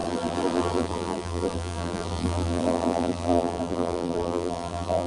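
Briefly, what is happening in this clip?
Car-wash high-pressure wand spraying water against a truck's frame and wheel well to wash off grease and oil: a steady hiss and spatter over a low hum.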